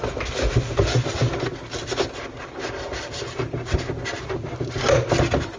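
Cardboard box and plastic-wrapped keyboard packaging being handled: light rubbing and scraping with small clicks, and one sharp knock about four and a half seconds in.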